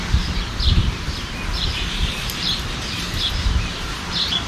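Small birds chirping over and over in short, high calls, over a low, uneven rumble.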